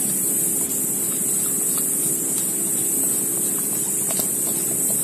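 Steady background hiss and low hum with no clear event, broken by a few faint clicks and one slightly sharper click about four seconds in.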